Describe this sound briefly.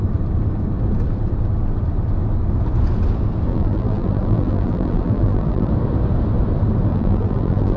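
Heavy truck's diesel engine idling steadily, heard from inside the cab.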